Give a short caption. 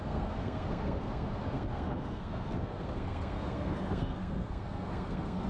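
Riding inside a moving auto-rickshaw: its small engine running under steady road and wind noise, with the rumble of passing traffic.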